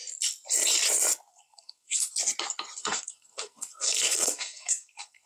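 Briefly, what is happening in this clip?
Table eating sounds: metal chopsticks clicking and scraping against ceramic bowls and plates in irregular short clatters, with chewing of kimchi and crunchy side dishes.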